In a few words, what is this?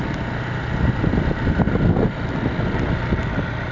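motorcycle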